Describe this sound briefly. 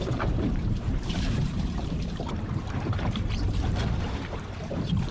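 Wind buffeting the microphone over water lapping against a small boat's hull: a steady low rumble with a few short clicks and knocks scattered through it.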